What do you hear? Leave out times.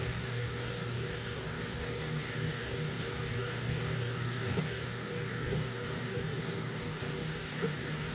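Electric rotary floor machine running steadily as its brush scrubs shampoo into a wet area rug: a constant motor hum with the scrub of the brush on the wet pile and a few small clicks.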